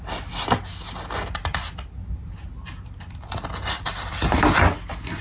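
Paper rustling as a picture book's page is handled and turned, with a small tick about half a second in and the loudest rustle near the end.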